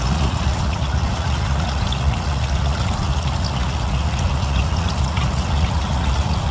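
Wind rumbling on the microphone: a steady, low, fluctuating rush.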